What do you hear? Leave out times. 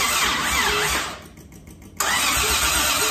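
Mid-1960s Toyota Crown engine being cranked by its starter motor in four bursts with short pauses between, each an even, chugging rhythm that never picks up: the engine turns over but won't fire. The owners suspect the ignition timing.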